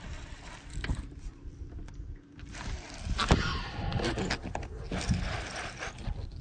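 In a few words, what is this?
fishing gear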